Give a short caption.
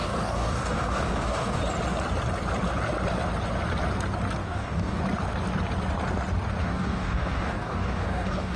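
Ford Fiesta hatchback wading slowly through deep floodwater: steady rushing and sloshing of water pushed around its body and wheels, over the low hum of its engine.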